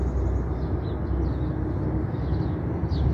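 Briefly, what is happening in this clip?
Outdoor ambience.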